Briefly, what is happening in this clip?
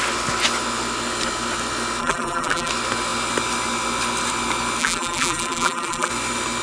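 Horse's hooves clicking now and then on a concrete porch as it steps, irregular sharp taps over a steady background hum.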